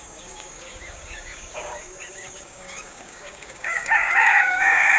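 A rooster crowing once, a loud call of about two seconds starting about four seconds in, over faint chirps of small birds.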